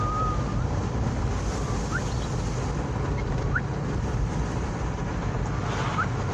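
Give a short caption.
Steady low rumble of a car driving, heard from inside the cabin, with scattered brief high chirps.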